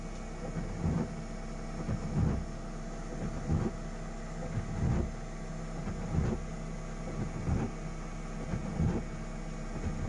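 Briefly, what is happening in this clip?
Vehicle engine idling steadily inside the cab.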